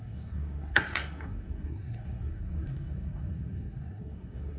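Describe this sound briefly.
Thai chess (makruk) pieces clicking on the board as they are picked up and set down.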